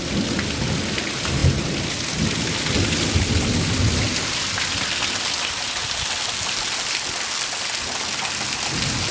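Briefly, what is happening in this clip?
Heavy rain pouring steadily.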